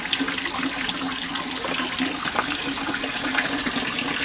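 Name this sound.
fountain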